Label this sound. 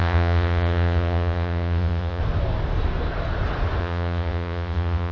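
jet engine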